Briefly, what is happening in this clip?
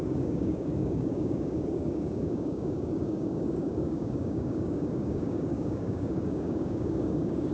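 Steady rushing noise of breaking ocean surf, mixed with wind on the microphone.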